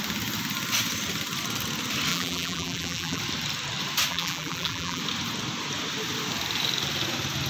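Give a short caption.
A small engine running steadily with a low hum, amid street traffic. A couple of sharp clicks cut through.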